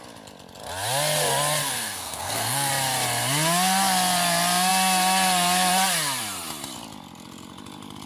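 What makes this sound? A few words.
chainsaw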